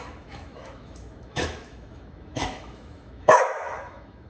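Dog barking four times in short single barks, the last and loudest about three and a half seconds in.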